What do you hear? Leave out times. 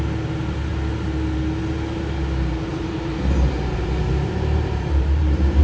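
DAF truck's diesel engine idling steadily, heard inside the cab.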